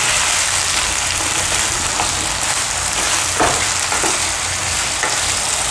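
Sliced potatoes and cumin seeds sizzling in hot oil in a non-stick wok, stirred with a wooden spatula that scrapes and knocks against the pan now and then, the loudest knock a little under three and a half seconds in.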